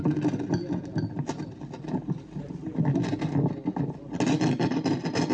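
Clear plastic bag crinkling and rustling as hands work it close to the microphone, with dense crackling throughout that is loudest in the last two seconds.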